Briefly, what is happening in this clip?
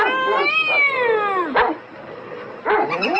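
A cat yowling and a dog barking back and forth.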